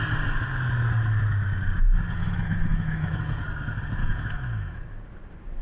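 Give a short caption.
Polaris XLT snowmobile's two-stroke engine running at low speed.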